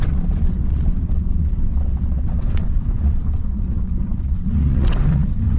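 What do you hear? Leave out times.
Pickup truck engine running with a low rumble and a few sharp knocks or rattles.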